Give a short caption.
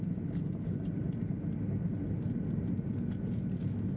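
Inside a 200 series Shinkansen train running at speed: a steady low rumble of wheels and running gear with faint steady whine tones.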